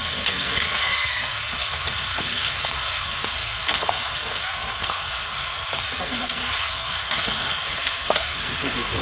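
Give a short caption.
Chunks of village chicken frying in oil in a metal pot over an open wood fire, with a steady sizzle, being stirred. Scattered small clicks and pops run through it. The meat is being browned before water is added.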